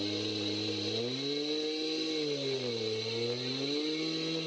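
Two-stroke chainsaw running at full throttle while ripping a log in a chainsaw mill, its engine pitch sagging and recovering twice as the cut loads it.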